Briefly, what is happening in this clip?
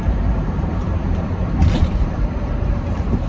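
Car driving at speed on an expressway: a steady low drone of engine and tyres, shifting pitch now and then.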